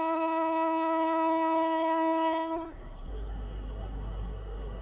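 A narrow-gauge train's locomotive horn sounding one long, single-pitched blast that cuts off about three seconds in, followed by a steady low rumble as the train gets under way.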